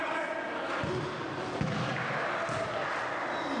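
A ball thudding during indoor mini-football play: two sharp thuds, about a second in and a louder one just before two seconds, over players' voices and the running noise of the game.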